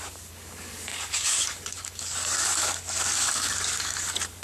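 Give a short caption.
Handling noise as a small toy engine is picked up by hand.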